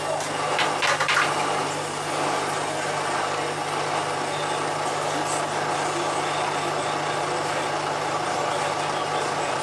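Whirlpool AWM5145 front-loading washing machine running its spin after the wash: a steady hum and whir from the motor and turning drum, with three sharp knocks close together about a second in.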